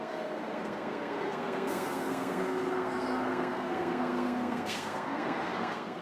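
Scania L113CRB bus running, engine and drivetrain noise with a whine that climbs slightly in pitch and breaks off about five seconds in, where there is a short hiss.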